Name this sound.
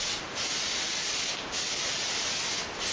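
spray can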